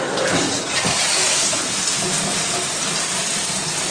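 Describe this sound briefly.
Shower water spraying onto potted houseplants and into a bathtub, hosing the dust off their leaves: a continuous hiss of running water.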